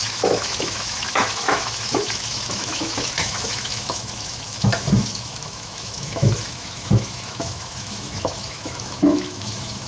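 Eggplant pieces sizzling as they fry in oil in a non-stick wok: a steady hiss. A wooden spatula knocks and scrapes against the pan every second or so as the pieces are turned.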